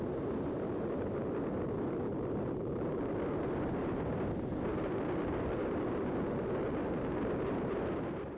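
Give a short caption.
Heavy wind buffeting on a motorcycle-mounted camera's microphone while riding a Suzuki SV650 at road speed.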